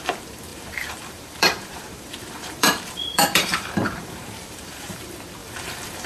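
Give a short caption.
Metal spoon clinking and scraping against a ceramic casserole dish while stirring moist torn injera. The strokes are irregular sharp clinks.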